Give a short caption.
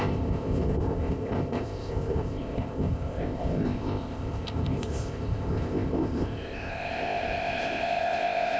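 Keikyu 1500 series train's Mitsubishi IGBT-VVVF inverter and traction motors whining under acceleration, heard inside the passenger car.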